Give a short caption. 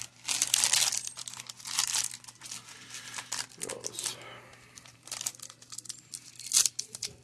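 Foil wrapper of a baseball card pack crinkling and tearing as it is opened by hand. The rustles come in irregular bursts.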